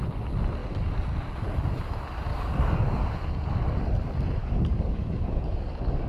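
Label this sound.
wind noise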